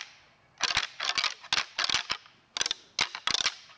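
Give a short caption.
Deer antlers being rattled.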